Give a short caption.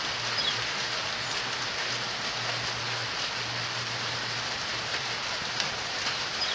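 Steady rain falling, an even hiss with scattered faint ticks of drops.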